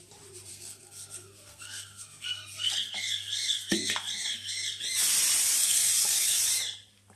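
A high, warbling whistle, pulsing about four times a second, builds from about two and a half seconds in, with a single knock partway through. It then gives way to a loud hiss lasting about a second and a half before the warbling returns.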